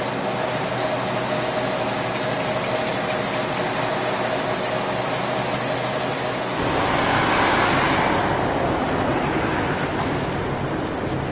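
Street traffic noise: a steady rush, with a low rumble coming in suddenly about six and a half seconds in and a vehicle passing, loudest about seven and a half seconds in.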